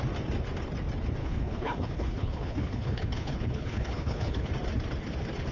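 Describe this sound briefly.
Wooden roller coaster train being hauled up the lift hill by its chain: a steady low rumble with dense, irregular clattering and clacking from the chain and track. Faint voices of riders are heard now and then.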